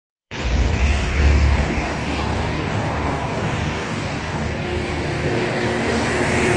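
Steady outdoor background noise, rumble and hiss with wind on the microphone and a faint hum of distant traffic, cutting in suddenly under half a second in after silence.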